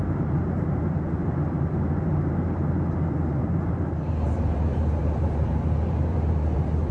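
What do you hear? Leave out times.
Inside the cabin of a Boeing 737-800: the steady noise of its CFM56 jet engines and the airflow.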